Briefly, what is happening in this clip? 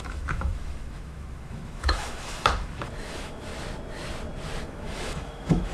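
Wooden blocks and a plywood board being handled and moved on a plywood jig and workbench: irregular taps, knocks, clicks and scraping, with no tool motor running.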